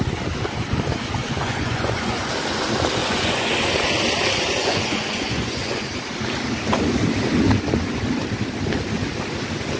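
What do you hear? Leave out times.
Wind buffeting the microphone over a steady rushing outdoor noise, with a few swells.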